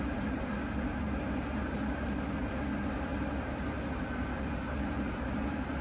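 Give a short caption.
Steady running hum of a 2007 Mercedes-Benz S600's twin-turbo V12 at idle while its Active Body Control hydraulic suspension raises the car.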